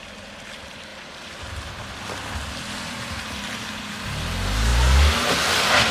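A Maruti Suzuki Alto's three-cylinder engine as the car drives up and passes close by on a wet, slushy road. Its engine sound swells to a peak about four and a half seconds in and then drops in pitch as it goes past, with a hiss of tyres through slush and water.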